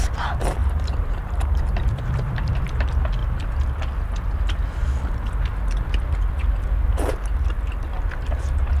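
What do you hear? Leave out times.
A person slurping and chewing spicy instant noodles.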